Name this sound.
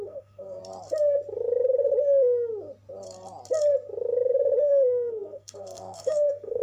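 dove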